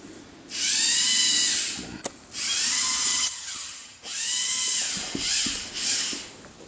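LEGO Mindstorms TRACK3R robot's electric motors driving its tracks in short bursts under remote control. Each burst is a whine that rises and then falls in pitch, about four in all, with a sharp click between the first two.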